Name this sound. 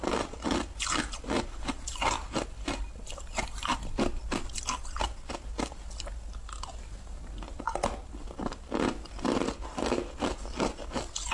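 ice chewing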